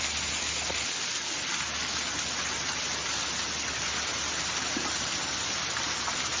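Small waterfall spilling down a rock face and splashing onto the rocks below: a steady, even rush of falling water.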